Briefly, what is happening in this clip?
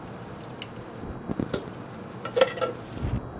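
Canned diced tomatoes sliding out of a metal can into a stainless steel stockpot.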